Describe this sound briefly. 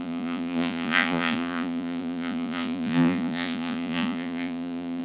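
Silky Terriers panting in short, irregular bursts while they play, over a steady low hum.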